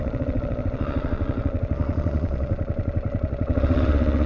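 Kawasaki KLR650's single-cylinder engine idling with an even beat, growing louder near the end as the throttle is opened when the light turns green.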